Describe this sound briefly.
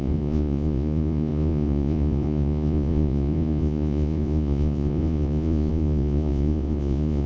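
Airbus A320 jet engines at takeoff power, heard from inside the passenger cabin during the takeoff roll: a steady, loud, low roar.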